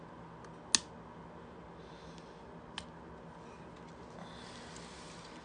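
Plastic snap-fit clip of a C5 Corvette ignition switch housing snapping loose as it is pried with a small screwdriver: one sharp snap about half a second in and a fainter click about two seconds later, with light scraping of the screwdriver on the plastic.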